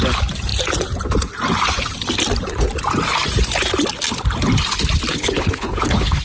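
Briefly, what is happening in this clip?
A knife scraping over a tilapia as it is cleaned, in short irregular scrapes, with water lapping against a small wooden boat.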